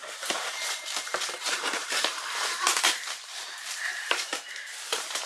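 Hands opening a cardboard box and digging through it: the flaps and contents rustle and crinkle irregularly, with many small scrapes and clicks.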